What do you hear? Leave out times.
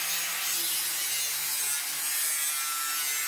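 Angle grinder cutting through a school bus's sheet-steel side panel.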